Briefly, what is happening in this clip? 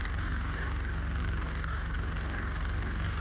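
Predator 212cc single-cylinder four-stroke engine running steadily, loud and close, driving the canoe's inboard propeller shaft under way.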